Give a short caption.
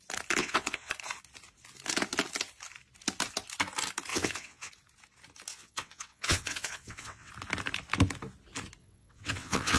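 Hands squeezing and pressing crunchy slime.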